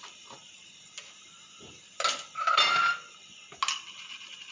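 Stainless steel pot shifted on a gas stove's metal grate: about two seconds in, a second of metal scraping with a squeak and clinks, then a single sharp click a little before the end.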